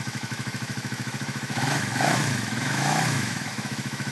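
Honda CB125 S single-cylinder engine idling with a steady beat, blipped on the throttle twice about one and a half and two and a half seconds in, each rev rising and falling before it drops back to idle.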